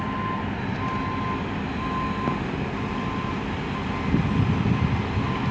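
EMD GP38-2 diesel-electric locomotive's 16-cylinder two-stroke engine running at low power as it pulls tank cars slowly ahead, a steady low rumble that grows somewhat louder about four seconds in as it draws closer.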